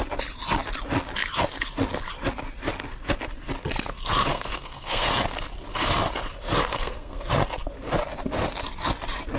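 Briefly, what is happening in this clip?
Freezer frost being bitten and chewed close to a clip-on microphone: a continuous run of small crisp crunches and crackles at an irregular pace.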